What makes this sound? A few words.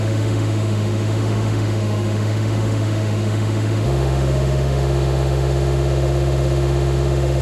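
car engine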